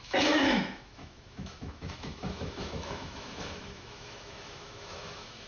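A person clears their throat, then faint irregular crackling and ticking for about two seconds as painter's tape is peeled off a painted canvas.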